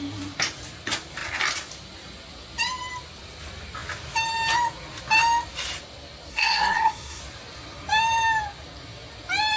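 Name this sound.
cat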